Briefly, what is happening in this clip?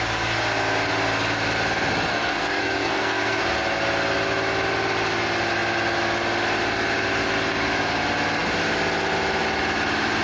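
Car wash equipment-room machinery running: electric pump motors giving a steady hum and whine over a broad mechanical noise.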